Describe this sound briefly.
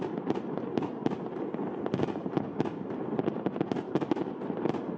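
Fireworks display.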